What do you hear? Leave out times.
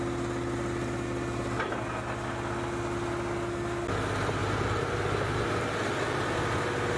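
Skid steer loader's engine running steadily at a constant pitch.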